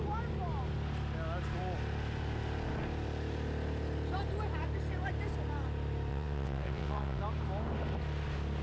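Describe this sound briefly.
Outboard motor driving a small inflatable boat at speed, running steadily at a constant pitch.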